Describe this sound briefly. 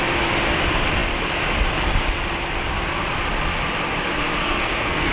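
Airbus A350-1000's Rolls-Royce Trent XWB-97 jet engines at low taxi thrust.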